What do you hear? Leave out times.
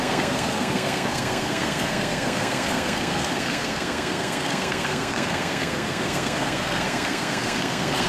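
Heavy-haulage truck slowly manoeuvring a multi-axle low-loader, its diesel engine heard as a steady, even low rumble and hiss with no changes in pace.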